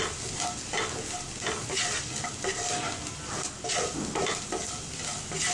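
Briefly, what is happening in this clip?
Wooden spatula scraping and tapping around a nonstick frying pan, stirring onions and spice powders frying in oil, with a low sizzle underneath.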